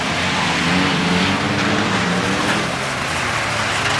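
Several front-wheel-drive skid cars racing, their engines revving up and down, over a steady hiss from their metal rear skid plates grinding along the pavement.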